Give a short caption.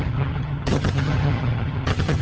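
Daytime aerial fireworks shells bursting in quick succession.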